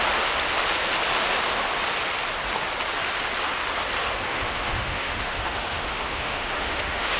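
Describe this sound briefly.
Sea surf washing and breaking against black lava rocks along the shore.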